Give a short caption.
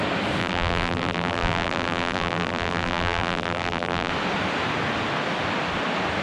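Steady, even rushing noise at a constant level, with no distinct events in it.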